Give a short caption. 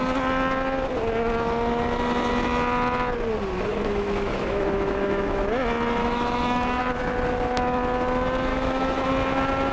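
Yamaha FZ-09 motorcycle's three-cylinder engine running at highway speed, its note creeping up and dropping back a few times as the throttle changes, over steady wind rush on the mounted camera's microphone.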